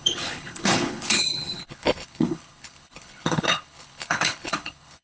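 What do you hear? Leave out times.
Kitchenware being handled.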